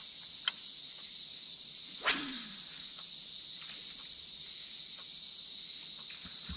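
Steady, high-pitched chorus of insects from the wooded shore, with a few short clicks over it; the strongest comes about two seconds in and drops quickly in pitch.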